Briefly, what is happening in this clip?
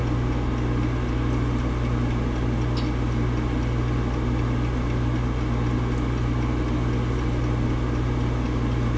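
Battered crappie fillets frying in hot bacon grease in a skillet: a steady sizzle over a low, even hum.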